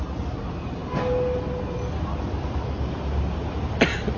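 Steady low rumble of city street traffic, with two short coughs about half a second apart near the end.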